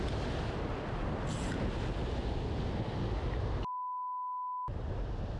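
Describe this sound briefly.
Wind buffeting the microphone over surf breaking against the rocks, loud and steady.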